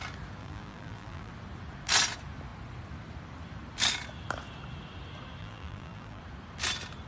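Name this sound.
cricket ball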